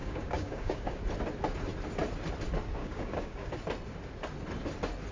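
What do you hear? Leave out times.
Steam-hauled passenger train rolling along the rails: a steady low rumble with wheels clicking over rail joints and the cars clanking.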